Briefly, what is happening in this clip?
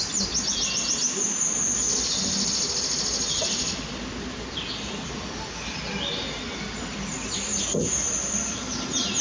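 A small songbird singing in long, fast trilled phrases, repeated several times with short pauses between them.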